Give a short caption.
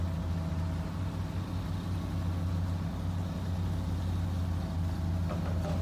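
Heavy vehicle's diesel engine idling with a steady, even low hum.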